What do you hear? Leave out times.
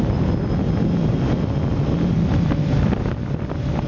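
DJI Phantom quadcopter in flight, wind buffeting its microphone over the hum of its propellers.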